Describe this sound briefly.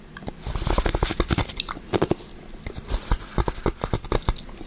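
Close-miked biting and chewing of solid ice: a dense, irregular run of sharp crunches and cracks as teeth break the ice.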